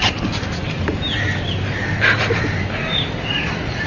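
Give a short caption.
Birds calling outdoors: short high chirps repeat throughout.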